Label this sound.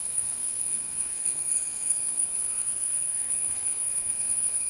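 insects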